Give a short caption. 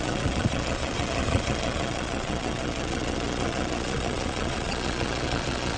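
Toyota Hilux turbo-diesel engine idling steadily with the hood open, running with the air conditioning compressor engaged for a refrigerant pressure check on manifold gauges.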